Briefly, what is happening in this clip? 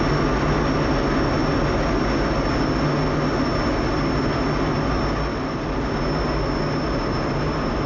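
Cockpit noise of a Kawasaki T-4 jet in flight: a steady rush of air and turbofan engine noise with a thin, steady high whine.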